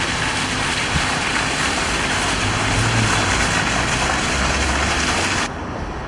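Steady rushing noise of wind on the microphone over fast-flowing floodwater. About five and a half seconds in it drops in level and turns duller.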